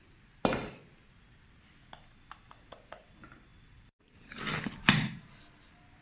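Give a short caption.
A few scattered knocks and scrapes of a whisk and mixing bowls as beaten egg whites are tipped into sponge-cake batter and folded in.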